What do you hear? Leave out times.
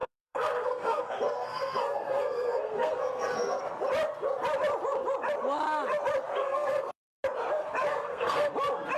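A large group of dogs barking, yipping and whining all at once in a constant, loud din.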